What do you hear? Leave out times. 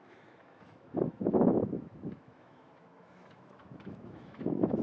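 Wind on the camera microphone on an exposed tower top: a steady low rush.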